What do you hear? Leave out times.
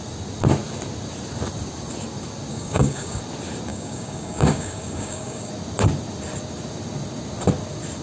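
Punch needle stabbing black yarn through fabric stretched taut in an embroidery hoop.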